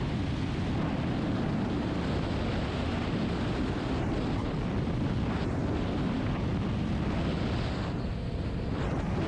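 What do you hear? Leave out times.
Suzuki DR650 RSE's single-cylinder four-stroke engine running steadily under way, mixed with wind rush on the microphone.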